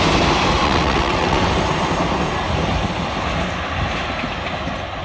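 Double-stack container freight train wagons rolling along the rails, a steady rumble that fades as the tail of the train moves away.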